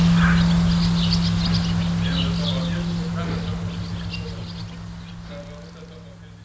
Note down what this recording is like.
An der Dorfkirche. Der Klang der 11 Uhr Glocken. At the church of the village. The sound of the 11 o clock bells.